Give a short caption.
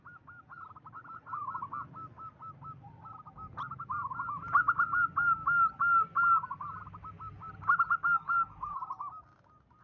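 Zebra dove (perkutut) cooing.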